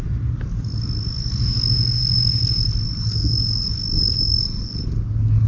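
An insect trilling on one high steady note, starting about half a second in and stopping a second before the end, over a low steady hum.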